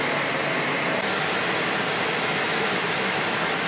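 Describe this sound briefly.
Steady rush of engine and airflow noise inside the cabin of a Boeing 777-300ER airliner descending to land.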